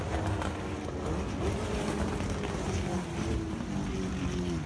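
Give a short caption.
Race car engines on the track, revving up and falling away again and again as several cars accelerate, change gear and pass.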